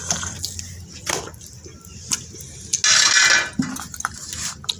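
Small children eating and drinking from a cup: scattered small clicks and mouth sounds, with one louder noisy burst about half a second long some three seconds in.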